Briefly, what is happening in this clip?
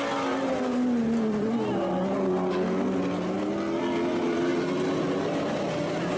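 Several stock cars with engines over 1800 cc revving hard together on a dirt track. Their overlapping engine notes keep rising and falling as they accelerate and lift.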